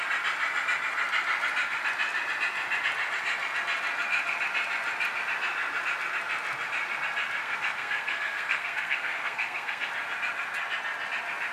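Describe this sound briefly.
H0-scale model train running along the track: a model diesel locomotive hauling passenger coaches past, its electric motor and gears whining steadily with the wheels rolling on the rails.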